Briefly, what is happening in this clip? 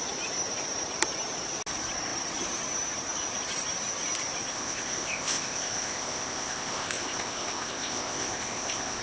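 Insects droning with one steady high-pitched tone.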